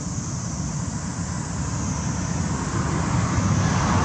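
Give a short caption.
Steady outdoor background noise.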